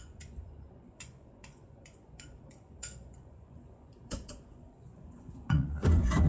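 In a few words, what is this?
pouring soup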